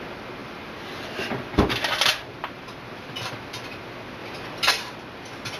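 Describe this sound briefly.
Kitchen clatter: three short bursts of clinking and rattling.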